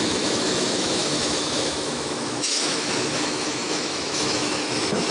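Gravity-feed compressed-air paint spray gun hissing steadily as it sprays red paint, with one sharp click a little under two and a half seconds in.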